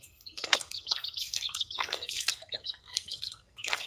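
A duckling peeping over and over in short, high chirps, with wet steps squelching through paddy-field mud.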